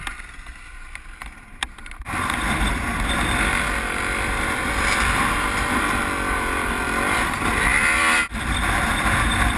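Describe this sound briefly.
Honda CRF dirt bike's four-stroke engine revving up and down hard, its pitch rising and falling repeatedly as it claws up a steep loose climb, with rumble and wind from the helmet mount. The sound breaks off abruptly a few times between clips.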